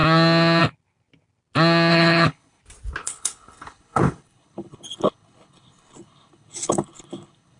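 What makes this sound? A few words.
desoldering gun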